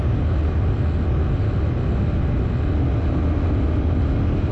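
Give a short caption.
Steady vehicle running noise, an unbroken rumble that holds at one level throughout.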